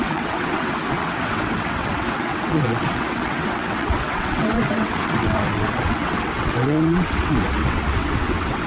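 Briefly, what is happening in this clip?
Shallow creek water running steadily over rocks, an even rushing with no let-up.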